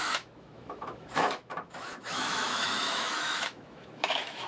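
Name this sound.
cordless drill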